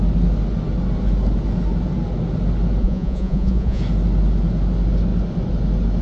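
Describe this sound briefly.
KTM Class 93/2 ETS electric multiple-unit train running with a steady low rumble of wheels and running gear.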